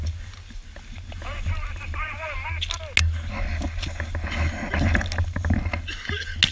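Gunfire on a live-fire range: a single sharp shot about three seconds in, then two more close together near the end. Under them there is low rumble and rustling from the helmet camera's microphone, and faint distant shouting.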